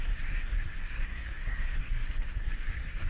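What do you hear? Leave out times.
Wind buffeting the microphone as a bicycle rolls along a wet paved path, a gusty low rumble over a steady hiss of the tyres on the wet surface.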